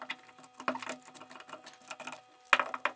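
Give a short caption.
Trigger bar clamps being ratcheted tight around a cleaver's wooden handle scales, a run of irregular clicks.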